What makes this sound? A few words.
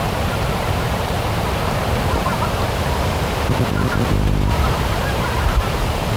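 duck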